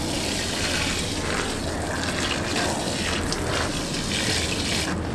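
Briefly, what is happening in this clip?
Water running from a kitchen tap into a sink, a steady hiss with a few sharp knocks of things being handled.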